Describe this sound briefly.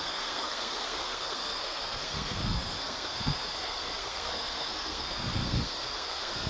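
River water running steadily over shallow riffles.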